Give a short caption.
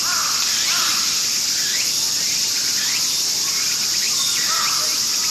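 Outdoor woodland ambience: a steady high insect drone with short bird calls chirping on and off throughout.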